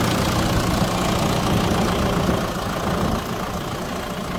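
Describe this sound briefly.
Deutz Agrofarm 430 tractor's diesel engine idling steadily.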